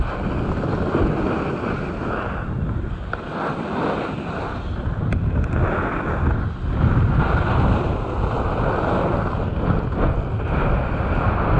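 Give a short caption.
Wind rushing over an action camera's microphone as a skier runs downhill, mixed with the hiss and scrape of skis on packed snow.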